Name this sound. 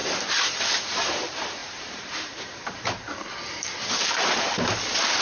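wrapping paper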